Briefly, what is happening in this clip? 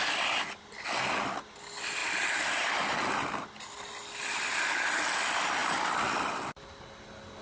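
Turning tool cutting into a spinning walnut blank on a wood lathe, hollowing out the inside of a box.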